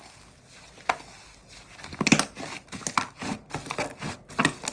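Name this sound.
slime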